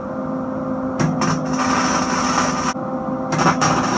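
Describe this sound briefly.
Electric arc welding on steel plate.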